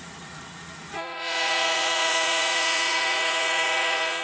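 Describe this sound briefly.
Union Pacific freight locomotive's air horn blowing the grade-crossing signal as the train approaches a crossing: two long blasts.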